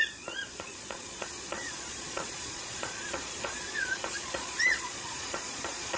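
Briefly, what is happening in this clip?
Toy Pomeranian puppy yapping in short, high-pitched yaps.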